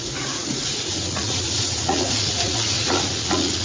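Sliced onions with ginger-garlic paste sizzling in hot oil in a non-stick frying pan, sautéing toward golden brown, while a wooden spatula stirs them with a few short scrapes against the pan.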